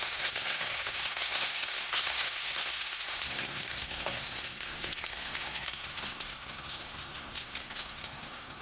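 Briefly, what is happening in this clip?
Gimmari (glass-noodle rolls wrapped in rice paper and seaweed) frying in oil in a cast-iron skillet.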